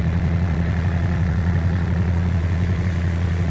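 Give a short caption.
Yanmar F24D compact tractor's diesel engine running steadily under load while pulling a fertiliser spreader.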